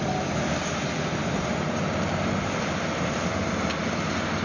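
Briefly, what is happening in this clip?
Kubota DC-70 rice combine harvester, modified for speed, running steadily while it cuts standing rice: a continuous engine drone under the noise of its working header and threshing parts.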